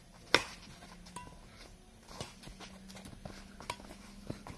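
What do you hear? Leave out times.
Badminton rackets hitting a shuttlecock during a rally.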